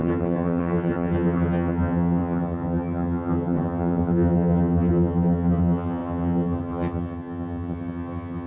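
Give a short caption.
Thunder.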